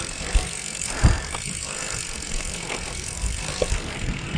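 Mountain bike rolling over a concrete road: steady tyre and frame noise with rattles and a few sharp knocks from the bike, the loudest about a second in.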